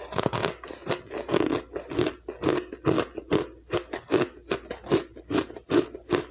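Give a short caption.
Close-miked crunching and chewing of crushed, refrozen ice in the mouth.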